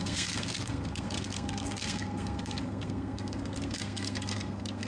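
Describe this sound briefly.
Plastic piping press clicking as its squeeze handle is worked to push choux dough onto baking parchment.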